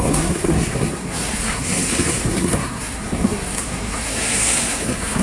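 Fishing boat's engine running under way, with water rushing past the hull and wind on the microphone.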